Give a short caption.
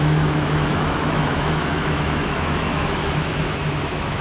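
Continuous city road traffic: cars and motorcycles passing close by, their engines and tyres steady under a constant hum.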